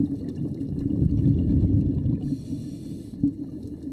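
Scuba diver's exhaled regulator bubbles, heard as a low bubbling rumble recorded underwater, swelling louder about a second in and easing off after two seconds.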